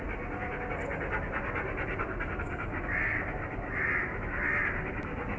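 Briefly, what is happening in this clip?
German shepherd dog panting steadily.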